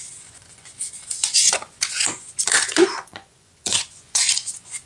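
Tarot cards being handled: a series of short scrapes and slaps as the cards slide off the deck and are set down, the sharpest near the middle.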